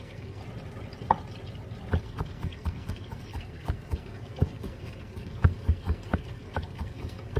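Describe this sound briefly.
Chef's knife cutting fresh ginger on a bamboo cutting board.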